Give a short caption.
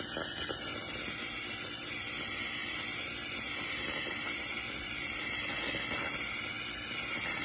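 Laser cleaner ablating the surface of a cast iron skillet: a steady, high-pitched hiss, with a low machine hum underneath.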